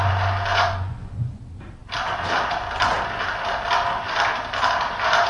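Plastic ball rattling and rolling around a cat's circular track toy. It goes for about a second, pauses, then rolls on for the rest.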